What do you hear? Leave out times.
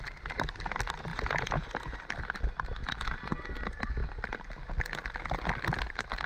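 Heavy rain hitting a helmet-mounted action camera during a fast mountain-bike descent: a dense, irregular crackle of drops.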